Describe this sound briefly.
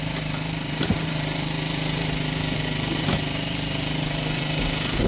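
Generator engine running steadily with a low, even hum, and a few short knocks over it.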